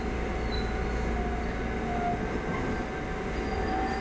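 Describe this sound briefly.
Inside a Taiwan Railway EMU400 electric multiple unit under way.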